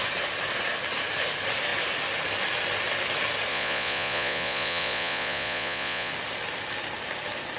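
Minced beef in bulgogi sauce sizzling steadily in a hot wok as it is stir-fried down until its liquid cooks off and it turns dry.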